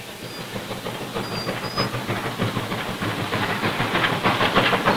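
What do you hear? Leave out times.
Steam locomotive hauling a freight train past, its wheels clattering over the rail joints.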